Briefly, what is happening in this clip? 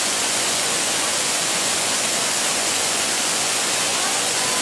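Steady rushing of a waterfall pouring onto rocks and into a shallow pool.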